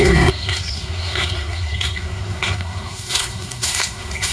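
A woman's voice for the first half second, then quiet outdoor ambience: a faint steady low hum and a few short, faint high chirps scattered through.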